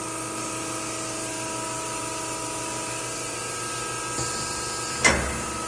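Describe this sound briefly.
Hauser S 35-400 CNC jig grinder's grinding spindle running with a steady high whine and hiss.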